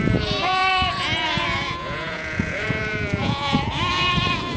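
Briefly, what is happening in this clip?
A flock of sheep and lambs bleating, many calls overlapping without pause, some high-pitched and some lower.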